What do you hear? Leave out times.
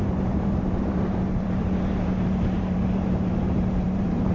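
Yamaha MT-07's 270-degree-crank parallel-twin engine through an Akrapovič exhaust, running at a steady cruise with its note holding an even pitch.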